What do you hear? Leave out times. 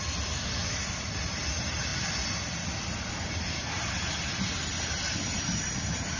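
Freight train passing.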